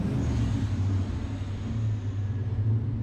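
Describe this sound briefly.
Turbocharged Toyota 1UZ-FE V8 idling steadily.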